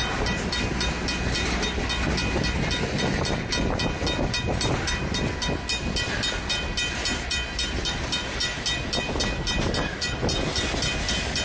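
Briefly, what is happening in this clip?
Freight cars rolling past close by, with steady wheel rumble and clatter on the rails. A mechanical crossing bell rings throughout in fast, even strokes.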